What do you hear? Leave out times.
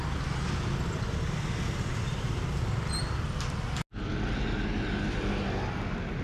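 Busy street traffic of motor scooters running and passing close by, mixed with the chatter of shoppers, a steady dense noise with a deep rumble.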